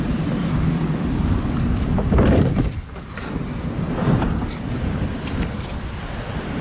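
A mobile home tire thrown into a pickup bed lands with a loud thump about two seconds in, with a smaller knock of tires shifting a couple of seconds later. Steady wind noise and a low hum run underneath.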